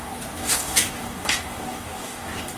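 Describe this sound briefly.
Irregular small clicks, taps and rustles as a phone and its nano-glass screen protector and packaging are handled on a shop counter, over a steady low hum.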